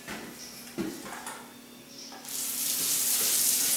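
Paint roller on an extension pole rolling over wet wall paint with a steady hiss, on a smoothing pass over freshly applied paint. The hiss stops near the start, a short knock comes about a second in, and the hiss resumes about two and a half seconds in as the roller runs over the wall again.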